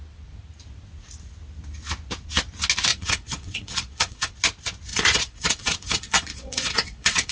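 A deck of astrology cards being shuffled by hand. It starts quietly, then comes a run of sharp, irregular card clicks and snaps, several a second, loudest a little past four and a half seconds in.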